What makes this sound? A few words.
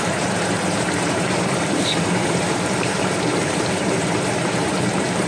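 simmering curry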